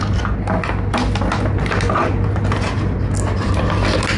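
Clear plastic toy packaging crinkling and rustling as it is pulled open by hand, with irregular small clicks and crackles.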